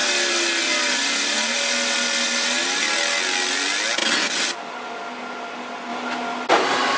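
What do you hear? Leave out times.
A 50 W fiber laser marking machine engraving, heard as a dense hiss with thin whining tones that step and glide in pitch as the mark is traced.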